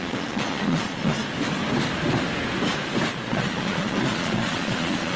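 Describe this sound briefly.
Freight train of tank wagons rolling past, wheels clattering over the rail joints with a steady rumble underneath.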